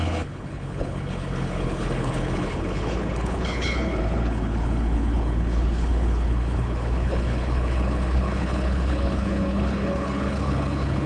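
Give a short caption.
Heavy diesel container trucks on a road: a deep steady engine drone with tyre and road noise as the trucks pass.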